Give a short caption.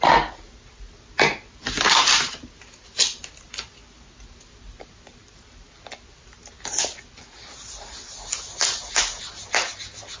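Hands applying round paper labels to skincare jar lids: a short ragged tearing sound as a label is peeled off its backing sheet, and scattered sharp clicks and taps of fingers and jars.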